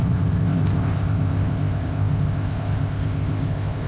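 Motor cabin cruiser's inboard engine running at steady cruising speed, a low even hum, with the rush of water along the hull.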